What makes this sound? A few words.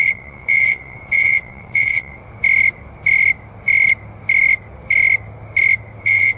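cricket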